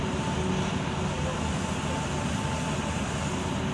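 Hitachi hydraulic excavator's diesel engine running steadily while the arm and bucket are worked.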